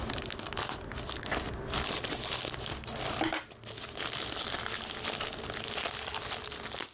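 Clear plastic packaging film crinkling and tearing as hands pull it open, a dense run of crackles with a few sharper ones around the middle.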